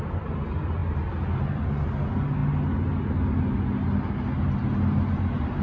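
Steady low rumble of city background noise, with a faint hum running through it.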